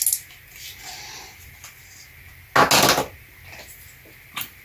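Air blown by mouth through a Sawyer Mini water filter, pushing out the water left inside it: a faint short rush at the start, then about three seconds in a loud, noisy blast lasting about half a second.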